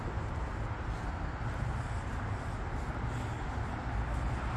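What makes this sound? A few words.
road traffic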